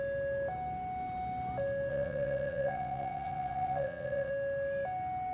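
Railway level-crossing warning alarm sounding a steady two-tone hi-lo signal, switching between a low and a higher tone about once a second, warning that a train is approaching.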